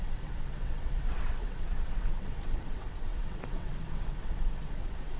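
Open-air ambience: a steady low rumble, with an insect chirping in an even rhythm a few times a second above it.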